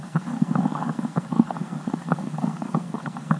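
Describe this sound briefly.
Muffled underwater sound picked up by a submerged camera beneath the ice.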